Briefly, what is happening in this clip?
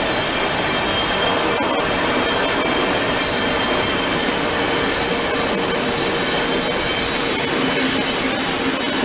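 Passenger train coaches rolling through a curve, their steel wheels squealing against the rails in steady high-pitched tones over the rumble of the train.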